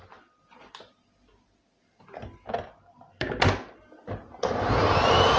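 A few light knocks and clatter as a sieve and utensils are handled, then an electric hand mixer switches on about four and a half seconds in and runs steadily with a high whine, beating batter in a plastic jug.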